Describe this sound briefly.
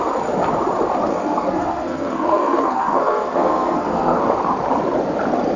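Shallow rocky stream running over stones and small riffles, a steady burbling rush of water. A thin, steady high-pitched hum runs underneath.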